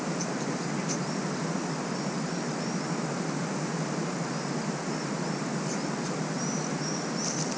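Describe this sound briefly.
Steady rushing wind noise on the microphone.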